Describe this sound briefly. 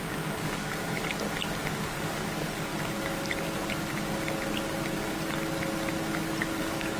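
Calico cat licking its lips close up after eating: faint wet tongue clicks and smacks, scattered and irregular, over a steady background hiss with a faint hum.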